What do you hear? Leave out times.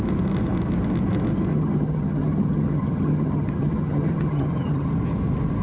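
Steady low roar of an Airbus A310-300's jet engines and rushing air, heard inside the passenger cabin, with a faint steady hum above it.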